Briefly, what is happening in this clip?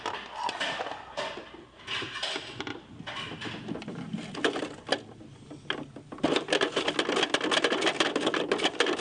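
Hard plastic clicking and rattling of a Bruder 4143 toy recycling truck's rear bin lifter being worked by hand, in runs of rapid clicks with short pauses between them.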